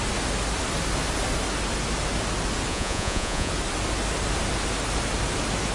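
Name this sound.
static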